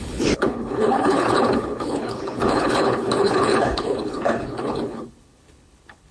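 Domestic electric sewing machine running faintly, sewing a few straight stitches forward and back to join the overlapped ends of an elastic band into a ring. It stops about four and a half seconds in.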